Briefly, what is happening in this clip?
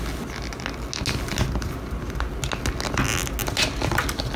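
A replacement sunglass lens being worked into a plastic Oakley Monster Dog frame by hand: scattered small clicks and creaks of lens and frame, with fingers rubbing on the plastic.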